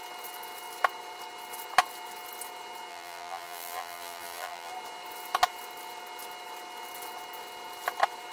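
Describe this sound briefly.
Scattered light clicks and taps, about a dozen at irregular intervals, from hands and utensils working food in a loaf pan during assembly, over a faint steady hum.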